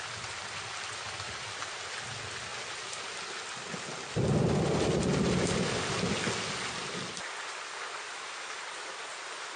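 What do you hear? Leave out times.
Steady rain falling.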